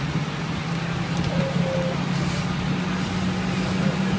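A large engine, most likely a fire engine at the scene, running with a steady low hum under a continuous rushing noise.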